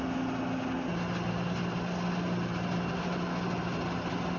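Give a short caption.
John Deere 2066 combine harvester running steadily while harvesting wheat, its engine and machinery giving a continuous hum. The tone shifts slightly a few times.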